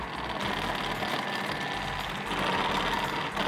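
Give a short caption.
Thermomix TM6 motor driving the Cutter's slicing disc on the thin-slice setting, running steadily as celery is pushed down the chute with the plunger and sliced.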